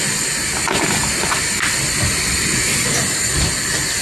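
A table knife cutting butter from its paper wrapper and scraping it onto boiled potatoes in a steel saucepan, giving two small clicks about a second apart, over a steady faint hiss.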